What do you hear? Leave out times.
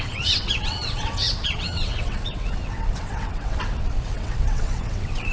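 Birds chirping.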